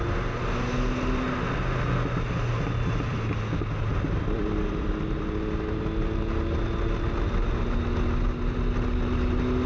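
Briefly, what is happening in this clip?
Triumph Speed Triple's three-cylinder engine running under way, its pitch rising and falling.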